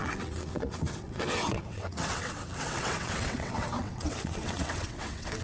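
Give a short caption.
Bubble wrap crinkling and rustling as a bubble-wrapped package is handled and lifted out of a cardboard shipping box, with several sharp clicks and knocks along the way.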